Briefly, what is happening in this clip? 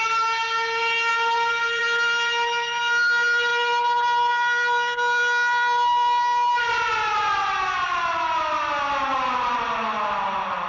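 A siren giving one long wail.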